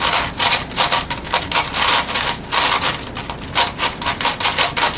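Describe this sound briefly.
A plastic 7x7 Rubik's cube being turned rapidly in a speedsolve: a dense run of quick clicking and clacking layer turns.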